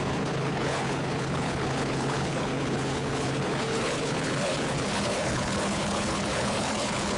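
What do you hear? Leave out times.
Offshore race-boat engines running at speed in a loud, steady drone.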